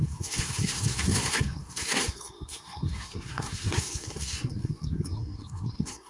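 Paper rustling and light handling knocks as a page of a notebook is turned over and smoothed flat.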